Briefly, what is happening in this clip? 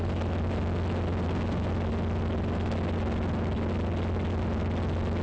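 Light helicopter in level flight, heard from inside the cockpit: its engine and rotor make a loud, constant drone with a strong low hum.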